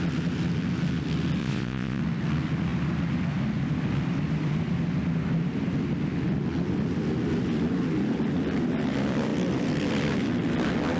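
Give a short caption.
A pack of racing ATVs (quads) running hard together, many engines at once. Their engine notes rise and fall as riders accelerate, shift and pass close.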